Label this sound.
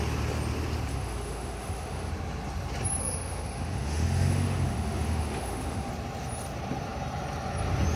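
jeep engine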